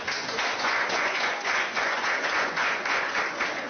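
Audience applauding loudly, many hands clapping together.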